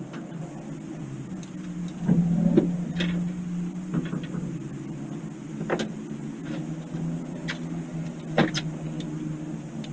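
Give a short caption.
A boat motor running with a steady low hum, with scattered sharp knocks and clatter on the boat as a bass is handled.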